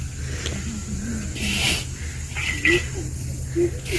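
Soft rustling hiss of hands scooping and scattering a dry, crumbly cow-dung and cocopeat fertilizer into a hole in loose soil, in short strokes about halfway through and again near three seconds in. A faint voice murmurs in the background.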